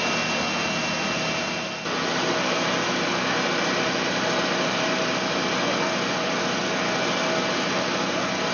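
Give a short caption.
Idling emergency-vehicle engines, a steady drone with a held whining tone.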